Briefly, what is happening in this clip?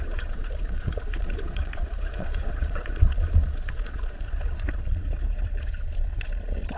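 Underwater sound on a coral reef, heard through a submerged camera: a steady low rumble of moving water with scattered sharp clicks and small gurgles.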